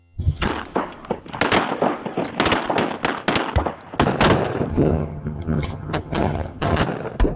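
Several shotguns firing in a rapid volley at waterfowl, about two dozen sharp, loud shots over some seven seconds, often overlapping, each with a short echo.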